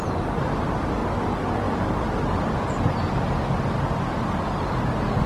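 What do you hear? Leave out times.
Steady distant traffic hum, with several faint, short, high-pitched bird calls scattered through it.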